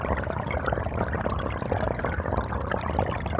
Walking Holme Stream 2
Stereo hydrophones downstream from Holme Moss summit